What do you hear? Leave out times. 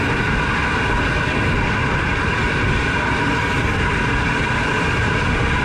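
A steam locomotive.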